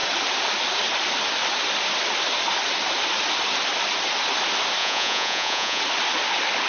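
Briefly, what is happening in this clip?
A forest stream running: a steady, unbroken rush of flowing water.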